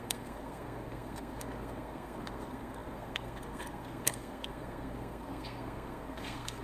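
A few scattered small plastic clicks and taps from a Saramonic UwMic9 wireless microphone transmitter being handled and fitted up, over a steady low room hum. The sharpest click comes about halfway through.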